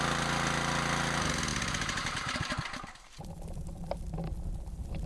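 Small gasoline engine of a portable irrigation water pump running steadily, its note changing about a second in. About two and a half seconds in it gives way to footsteps through grass over a low outdoor rumble.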